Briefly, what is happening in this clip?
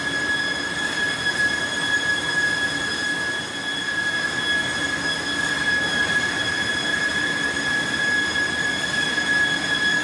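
Newman PM-1600 high-speed planer matcher running: a loud, steady, high-pitched machine whine over a lower hum and noise.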